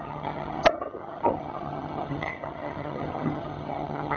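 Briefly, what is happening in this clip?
Metal spatula stirring and scraping sauce-coated chapati noodles around a nonstick frying pan, with a few sharp clicks of the spatula against the pan.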